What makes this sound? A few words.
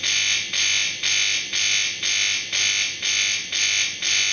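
coffee machine pump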